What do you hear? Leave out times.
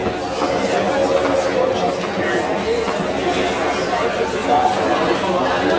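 Audience chatter: many people talking at once, indistinct and steady, as a seated crowd waits.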